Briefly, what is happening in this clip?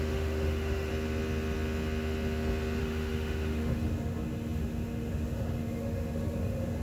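Motorboat engine running under way, a steady drone over a low rush of water and wind.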